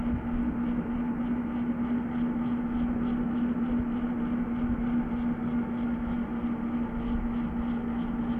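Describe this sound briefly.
Steady mechanical hum with a constant background hiss, as from a small motor or appliance running.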